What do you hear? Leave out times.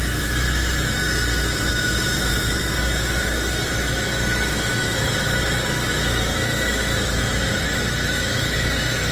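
A motor running steadily and loudly, with a low rumble and a constant whine.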